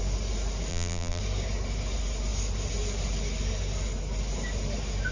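Class 323 electric multiple unit heard from inside the passenger saloon: a steady low rumble and hum of the train, with a faint high whine above it that grows a little stronger near the end.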